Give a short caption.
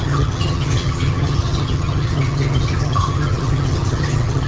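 Aquarium water bubbling and trickling at the surface, a steady patter of many small drips and pops, over a constant low hum from the tank's filter pump.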